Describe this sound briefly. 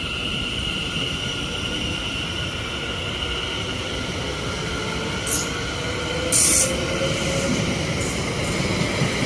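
Class 720 Aventra electric multiple unit accelerating away, its traction motors whining and rising in pitch. Wheels squeal on the curved track.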